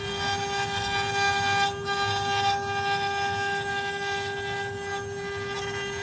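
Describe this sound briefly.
Spindles of a four-head CNC wood router (2.2 kW each) whining at one steady high pitch while their bits carve wooden cylinders turning on rotary axes, with a rough cutting hiss underneath.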